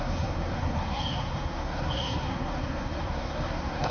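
Outdoor ambience: a steady background hiss with insects and two short bird chirps about a second in. Near the end comes a sharp knock as the motorcycle's lead-acid battery is pulled out of its battery box.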